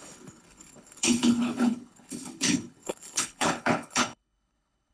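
Hard objects clattering and clinking at the hearth, a run of sharp knocks beginning about a second in, then the sound cuts off abruptly.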